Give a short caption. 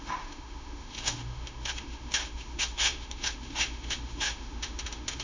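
FDM 3D-printed Pentultimate twisty puzzle turned by hand: its plastic pieces click and clack irregularly as the halves rotate, often several clicks in quick succession.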